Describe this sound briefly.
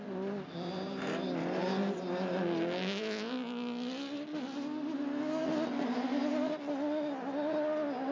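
Several autocross racing cars running hard on a dirt track, their engines revving at once and rising and falling in pitch through gear changes and corners.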